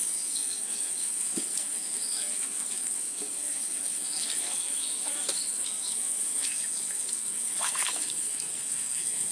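Steady high-pitched insect drone from the swamp, with a few faint bird chirps. A single sharp click comes about five and a half seconds in, and a brief rustle at about eight seconds.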